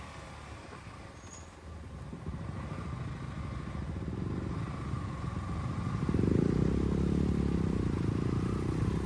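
Motorcycle engines running at low speed as the bikes slow almost to a stop; the engine sound builds and is loudest from about six and a half seconds in.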